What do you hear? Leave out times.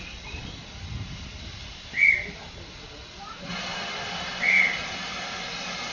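Steam locomotive standing with its train.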